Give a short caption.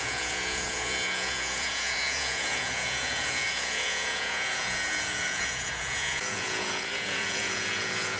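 Electric power saw cutting through an OSB board, running steadily under load.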